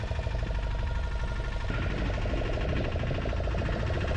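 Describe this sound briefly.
Fishing boat's engine running steadily, a continuous droning hum over a low rumble.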